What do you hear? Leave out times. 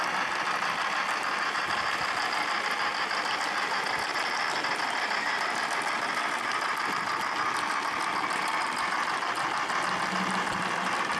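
Small toy motor driving a train of plastic gears, a steady whirr with a fast, dense clatter of plastic gear teeth meshing and a few louder clicks.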